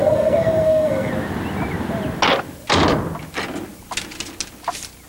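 Two heavy wooden thuds of a door about half a second apart, the second louder and ringing briefly, followed by a few faint light ticks.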